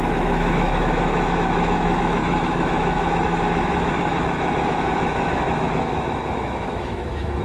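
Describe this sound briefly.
Self-built radio-controlled 8x8 airport fire truck driving, heard from its own roof.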